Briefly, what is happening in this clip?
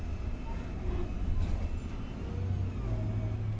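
Karosa B961E articulated city bus heard from inside the passenger cabin while driving: the diesel engine runs steadily under load.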